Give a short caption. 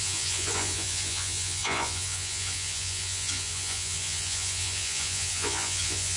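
Snap peas sizzling steadily in a hot frying pan while being stirred with cooking chopsticks. A few sharp clicks of the chopsticks against the pan.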